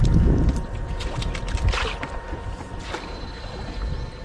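Water splashing and sloshing around a small paddled boat, with scattered light knocks and a low rumble of wind on the microphone that is loudest in the first second.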